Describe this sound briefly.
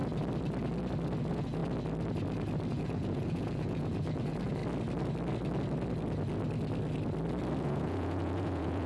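Big-block Chevrolet V8 heard loud from inside the cabin, idling with a deep rumble.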